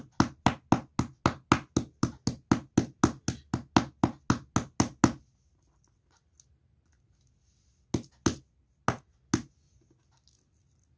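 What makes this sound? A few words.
meat mallet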